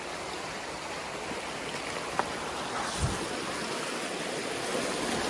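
Stream water flowing steadily at a footpath water crossing, with one low thump about three seconds in.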